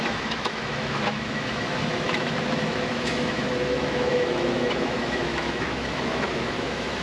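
Steady loud rushing noise with a few sharp metallic clicks. A cordless ratchet gives two short faint whirs in the middle, spinning out heat shield bolts.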